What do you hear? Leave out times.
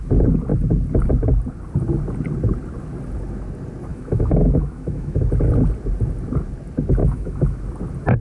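A sea kayak being paddled through floating seaweed: water washes against the hull in uneven surges with each paddle stroke, over a dull low rumble.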